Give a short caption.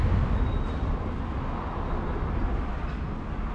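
Steady outdoor ambience with a low rumble of road traffic.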